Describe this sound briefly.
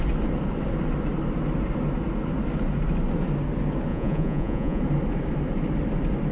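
Steady rumble of a car's engine and tyres on the road, heard from inside the cabin while driving.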